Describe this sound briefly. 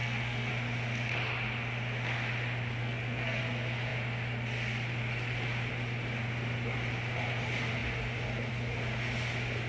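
A loud, steady low hum.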